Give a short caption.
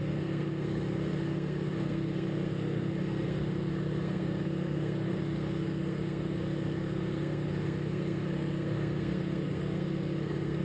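Harvard II's Pratt & Whitney R-1340 Wasp nine-cylinder radial engine and propeller running steadily at climb power, heard from inside the cockpit.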